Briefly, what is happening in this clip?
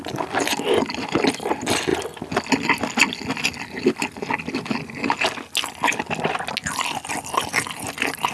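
Close-miked wet chewing and slurping as wide Chinese glass noodles in spicy malatang broth are sucked in and chewed, with continuous squishy, smacking mouth sounds.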